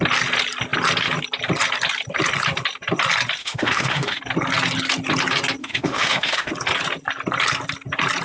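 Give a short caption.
Electrolux LTM15 15 kg top-load washing machine agitating a load of jeans in soapy water: continuous churning and splashing of water around the agitator, with a low steady hum underneath.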